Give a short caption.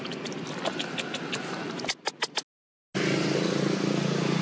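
A steady engine drone with a low hum.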